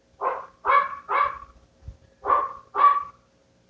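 A dog barking in play: five short barks, three in quick succession and then two more.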